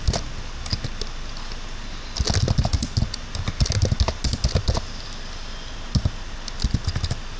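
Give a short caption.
Typing on a computer keyboard: faint, quick key clicks in bursts with short pauses between them.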